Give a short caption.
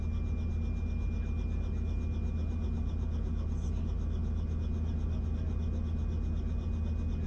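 Helicopter in flight: a steady deep rotor thrum with a thin high turbine whine that creeps slightly up in pitch.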